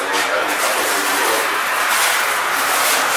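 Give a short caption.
A person's voice making speech-like sounds with no words the recogniser could pick out.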